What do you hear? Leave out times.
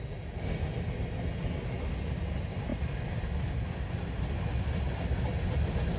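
Freight train of covered hopper cars rolling past.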